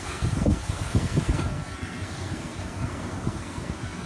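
Low rumble with a few soft thumps in the first second and a half: handling noise of a handheld phone moving about inside a parked car.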